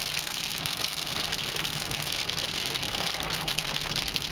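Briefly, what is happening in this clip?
Heavy rain of big drops drumming on a car's roof and windshield, heard from inside the cabin as a dense, steady patter.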